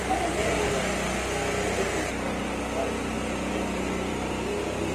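A steady motor hum under outdoor background noise. About two seconds in, the high hiss drops away and a lower steady tone comes up.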